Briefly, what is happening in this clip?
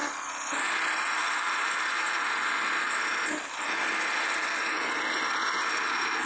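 Metal lathe running.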